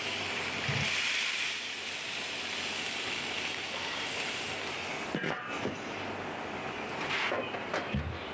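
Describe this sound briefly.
A thick steak sizzling as it goes onto the hot grate of a charcoal kettle grill.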